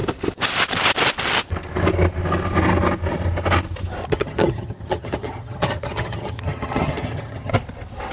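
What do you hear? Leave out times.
A metal putty knife scraping softened, stripper-soaked paint off wooden drawer fronts, in short repeated scrapes and clicks.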